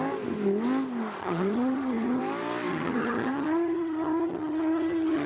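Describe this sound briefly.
Lamborghini supercar engines, a Huracán's V10 among them, revving hard with the pitch swinging up and down over and over as the cars slide through drifts, with tyre skidding noise underneath.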